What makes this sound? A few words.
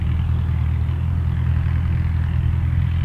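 aircraft engine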